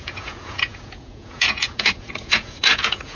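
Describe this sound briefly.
Irregular plastic clicks and taps from a MIG welding spool gun's plastic housing being handled and closed up.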